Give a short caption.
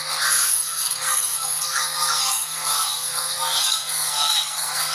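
Angle grinder running with a steady motor whine, its grinding wheel working down a weld on a steel leg bracket, the rasping grind swelling and easing as the disc bears on the metal.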